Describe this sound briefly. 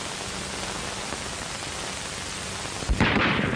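Steady hiss and hum of an early-1930s film soundtrack under an action scene.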